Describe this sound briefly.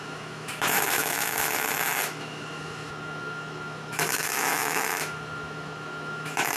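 MIG welder tack welding steel washers together.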